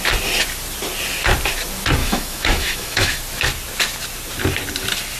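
Hands patting and pressing a damp paper napkin down onto a paper plate on a wooden tabletop: about eight irregular taps and knocks over several seconds.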